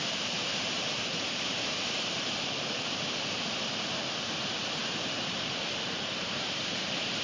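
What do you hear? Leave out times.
Ocean surf breaking on a sandy beach: a loud, steady roar of waves without pause.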